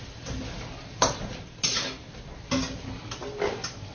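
Metal utensils scraping and clinking in a wok-style pan in about five quick strokes, as fried chicken pieces are tossed to coat them in a hot sauce, over a faint sizzle.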